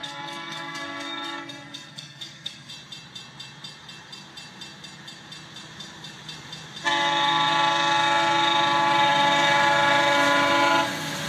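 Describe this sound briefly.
GO Transit diesel locomotive sounding its chord horn in the grade-crossing pattern: long, long, short, long, with the last blast the loudest as it draws near.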